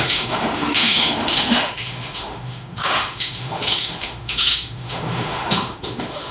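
Long cardboard box being handled and turned over on a wooden tabletop: a few knocks and scrapes with some rustling, the loudest about half a second in.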